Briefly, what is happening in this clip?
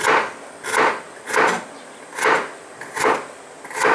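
Kitchen knife slicing bitter melon on a cutting board.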